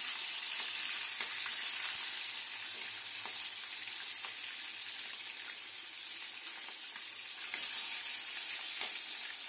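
Aar fish steaks frying in hot oil in a wok: a steady, loud sizzle with scattered crackling spatter, since this fish spatters a lot. The sizzle surges twice as more steaks are slid into the oil.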